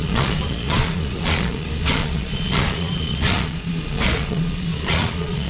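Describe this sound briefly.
Norfolk & Western 611, a class J 4-8-4 steam locomotive, working under way: its stack exhaust makes an even, rapid beat of chuffs ("stack talk") over a steady low hum.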